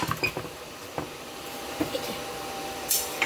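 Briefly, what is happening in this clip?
Spatula scraping and clinking against a nonstick frying pan as stir-fried vegetables are pushed out onto a plate.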